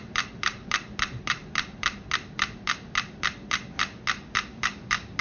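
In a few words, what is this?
metronome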